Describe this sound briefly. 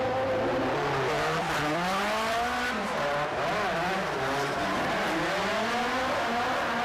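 Drift car engine revving up and down hard, over the hiss and squeal of tyres sliding sideways.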